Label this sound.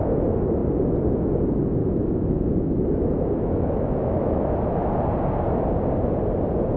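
rumble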